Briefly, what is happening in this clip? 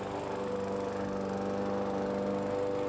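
Walk-behind gas lawn mower running steadily at an even engine speed while it is pushed over the grass, mowing.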